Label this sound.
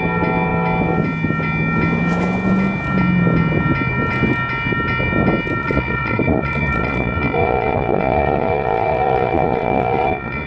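train horn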